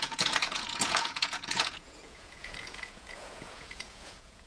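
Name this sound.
espresso machine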